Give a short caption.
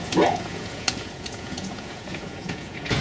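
Farmed foxes in wire-mesh cages.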